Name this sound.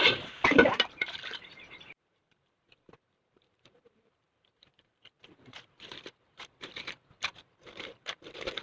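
frying pan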